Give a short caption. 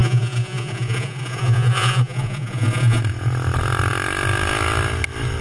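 Mini motorcycle engine revving up and easing off again and again as it is ridden through tight turns, its pitch climbing with each burst of throttle and falling away.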